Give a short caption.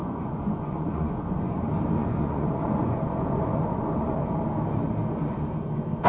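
Electric multiple unit (RegioPanter) running at speed, with steady rail and traction noise heard from inside the cab.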